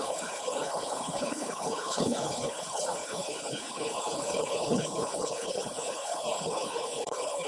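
Steady ship's machinery noise, a constant hum and hiss, with a couple of faint knocks.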